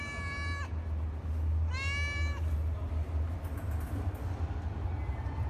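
Domestic cat meowing twice, two drawn-out meows about a second long each that rise at the start and then hold level, over a steady low rumble.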